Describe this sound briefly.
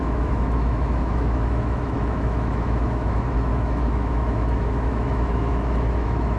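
Vehicle driving along at a steady speed.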